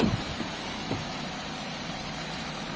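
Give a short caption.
A car engine idling steadily.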